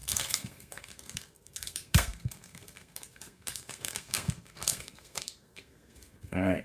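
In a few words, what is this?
card wrapper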